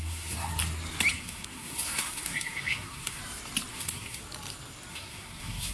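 Young Muscovy ducks pecking grain from a bare hand: many quick beak clicks and taps, with a few short high peeping calls in the first three seconds.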